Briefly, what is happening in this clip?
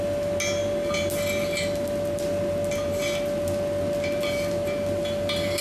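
Engineer's chalk scraping along steel as scroll pieces on a steel jig plate are traced, with a few light metallic clinks of steel on steel. A steady hum sounds underneath.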